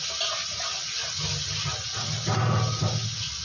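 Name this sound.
water tap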